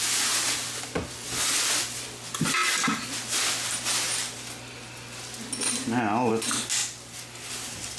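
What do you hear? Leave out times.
Scattered clicks and knocks of a screwdriver and plastic housing parts as a Cuisinart drip coffee maker is reassembled.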